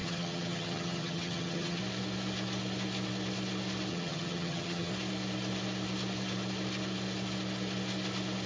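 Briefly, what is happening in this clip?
Metal lathe running with a steady, even hum from its motor and drive, turning down a small workpiece as the carriage advances under power feed. It runs smooth and consistent, with no change in pitch.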